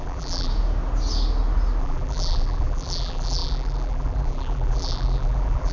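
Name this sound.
birds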